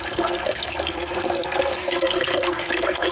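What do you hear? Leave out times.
Water trickling and splashing steadily into a small garden pond, the clean return flow from its pump-driven filter, with many small drips over a steady hum.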